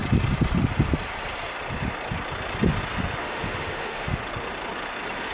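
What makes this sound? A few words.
diesel train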